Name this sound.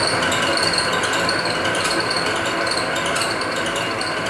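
lathe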